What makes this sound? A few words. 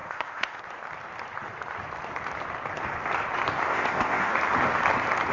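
applause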